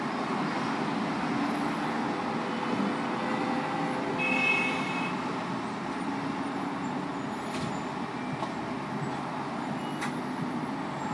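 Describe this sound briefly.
Steady traffic noise from a busy city intersection.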